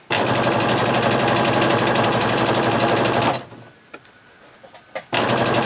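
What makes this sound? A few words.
sewing machine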